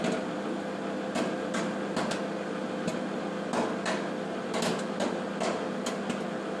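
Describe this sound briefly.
Popcorn kernels popping inside a microwave popcorn bag.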